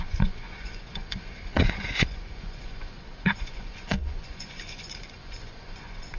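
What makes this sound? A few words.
carabiners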